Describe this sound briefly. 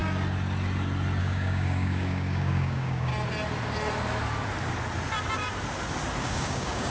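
Road traffic passing.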